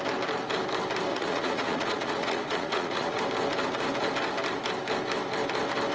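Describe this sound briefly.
Mill-drill spindle driving a home-made right-angle milling attachment, running steadily with a fast, even clatter as a 60-degree cutter mills 10-24 threads into 3/16-inch drill rod turned by the 4th axis.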